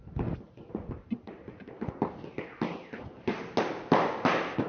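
Rapid, irregular series of sharp cracks and knocks from a decoy's hand-held noise-making distraction items aimed at a working dog, loudest about four seconds in.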